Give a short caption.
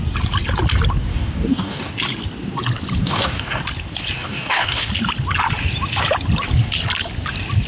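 Footsteps and rustling through grass, with scattered short clicks and crackles, over a low rumble.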